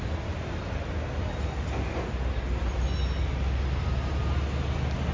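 Low, steady rumble of a large motor yacht's engines as she manoeuvres slowly at docking speed.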